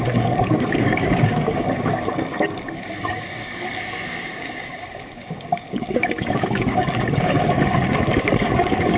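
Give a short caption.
Scuba regulator breathing heard underwater.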